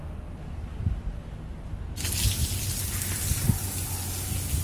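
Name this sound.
water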